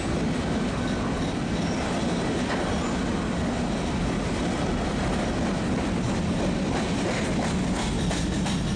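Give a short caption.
Freight train of tank cars and covered hoppers rolling past close by: a steady loud rumble of steel wheels on rail, with clickety-clack as the wheels cross rail joints.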